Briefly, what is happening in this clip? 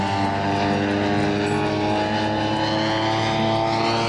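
ZDZ 80cc two-stroke petrol engine of a scale RC Piper PA-18 Super Cub model running in flight.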